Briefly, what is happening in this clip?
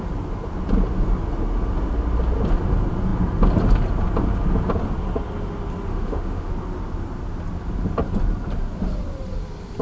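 Car driving in city traffic, heard from inside the car: a heavy low rumble of engine and road noise, with engine pitch rising and falling as the car speeds up and slows, and a few short knocks.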